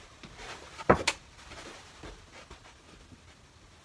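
A stiff cardboard template bumped up against a wooden ceiling while being held in place for a test fit: two sharp knocks close together about a second in, then a few faint taps and handling sounds.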